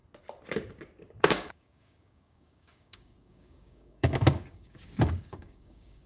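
A yogurt strainer being handled: its plastic lid knocks into place twice about half a second in, then the clear bowl is set down on a refrigerator shelf with two louder clunks about a second apart.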